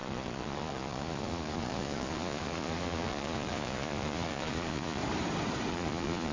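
Fast, flood-high river water rushing and pouring over a low concrete weir in white water: a steady, even rush that grows a little louder about one and a half seconds in.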